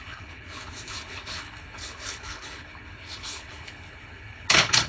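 Kitchen knife scraping and sawing across the top of a plastic pouch to cut it open, in a series of short rubbing strokes, with a loud double rustle near the end.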